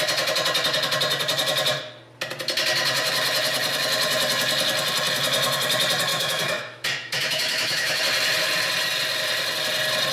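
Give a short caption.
Three-quarter inch bowl gouge cutting the bottom face of a spinning ash bowl blank on a wood lathe, leveling it off: a loud, rasping cut with a fast, even ticking.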